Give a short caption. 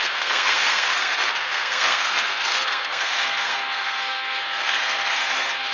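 Onboard recording of an FX-61 flying wing's electric motor and propeller in flight, mostly a loud rush of wind over the camera's microphone with a faint steady motor hum beneath.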